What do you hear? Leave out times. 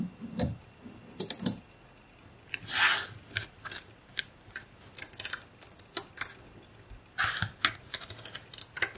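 Small neodymium magnet balls clicking as they snap together under the fingers, in short clattering runs.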